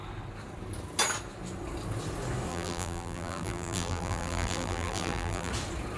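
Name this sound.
vehicle engine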